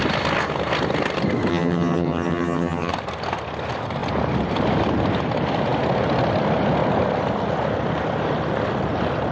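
Messerschmitt Bf 109G's Daimler-Benz inverted V12 engine and propeller running steadily as the fighter lands, with gear down, and rolls out on the grass.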